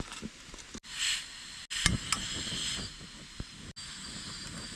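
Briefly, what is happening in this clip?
Portable butane camping stove hissing as its gas burner burns.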